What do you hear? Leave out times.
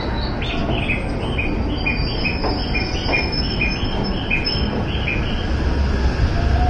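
E353 series limited-express train pulling in.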